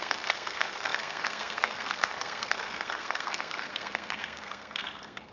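A large crowd of students applauding, many hands clapping densely together, dying away near the end.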